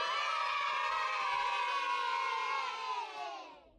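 A crowd of many voices cheering and shouting together. It starts suddenly and fades out over the last second.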